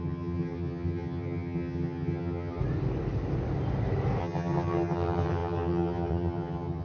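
A motor vehicle passing by: its noise swells to a peak about five seconds in and then fades, over a steady low hum.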